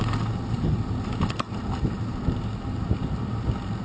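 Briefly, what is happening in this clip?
Steady low rumble of wind and road vibration picked up by a handlebar-mounted GoPro Hero 2 on a bicycle riding through city traffic, with car engines around it. There are several short rattles along the way.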